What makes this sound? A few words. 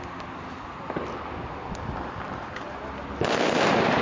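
firecracker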